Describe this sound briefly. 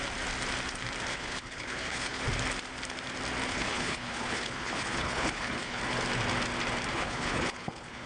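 Wildfire burning through conifer forest: a dense, continuous crackling and popping of burning brush and trees. A steady low hum runs underneath.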